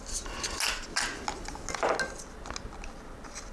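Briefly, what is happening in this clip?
Metal marinade injector clicking and scraping against a small glass bowl as it is filled with melted butter: several light, separate clicks.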